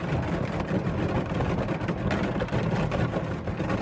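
Canoe hull breaking through thin lake ice: a continuous loud crunching and cracking with a low rumble, as the ice sheet shatters and its pieces grind and scrape along the hull.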